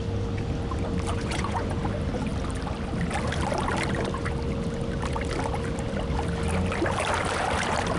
Lake Sound, There are yachts on the lake
Zoom H2n MS+ XY